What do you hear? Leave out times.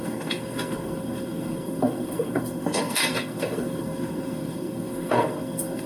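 Chrome Mac Performance 4-into-2 exhaust pipe on a Honda CB750K5, pushed up by hand and clinking against the frame: a few light metallic ticks.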